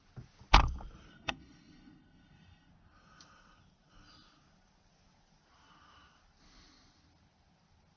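Sharp knocks from hands and a small tool handling a wooden model ship's yardarm and rigging, the loudest about a second in and a second one shortly after, then slow breaths through the nose close by and a couple of faint ticks near the end.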